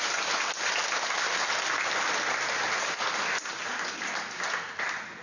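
Audience applauding. The clapping starts all at once and dies away over the last couple of seconds.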